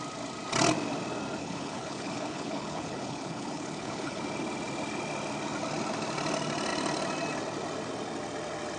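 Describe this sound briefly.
Landini 14500 tractor's diesel engine running steadily under load while pulling a mounted reversible mouldboard plough through stubble, growing louder and fading as it passes.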